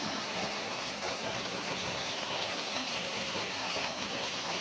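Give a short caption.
Small waterfall pouring over rock into a shallow pool: a steady rush of falling and splashing water.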